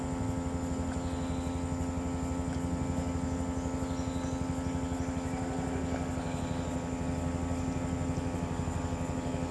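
Engine running steadily at one even pitch, a constant low drone with a fast pulse.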